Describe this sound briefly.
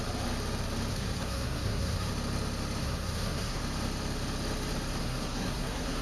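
BMW R1200 GS flat-twin boxer engine running steadily at low road speed, heard through a camera mounted low on the motorcycle.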